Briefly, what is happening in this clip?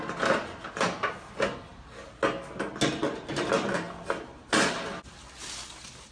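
Corrugated metal hurricane shutter panels clattering, ringing and scraping as they are slid into place over a window.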